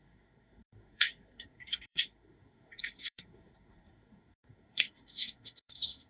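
Light clicking and rattling of small plastic alphabet beads as they are picked out of a plastic compartment bead box and threaded onto elastic cord: a few scattered clicks, then a longer run of rattling near the end.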